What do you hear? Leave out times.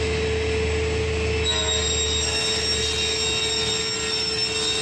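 Biesse Selco EB75 panel beam saw running as it cuts a thick solid-wood panel: a steady machine hum with a constant whine.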